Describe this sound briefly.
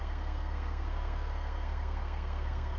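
Heavy diesel truck running steadily with a deep engine drone.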